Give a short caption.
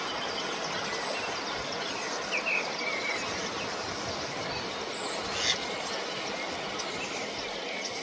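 Steady rush of flowing river water.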